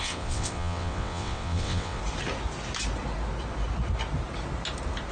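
Scattered light clicks and taps of small metal parts and tools being handled at an electric scooter's rear wheel mount, with one sharper click about three seconds in.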